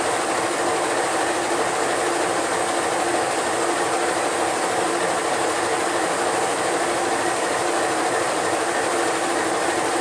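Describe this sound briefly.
CC 206 (GE C20EMP) diesel-electric locomotive's diesel engine idling steadily while parked, a constant low drone with a steady hum.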